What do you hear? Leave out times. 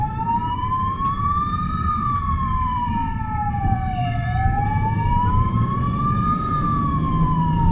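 Emergency vehicle siren in a slow wail.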